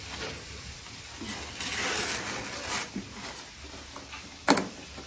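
Handling noises while a table is set: a soft rustle for about a second, then one sharp knock a little after four and a half seconds in.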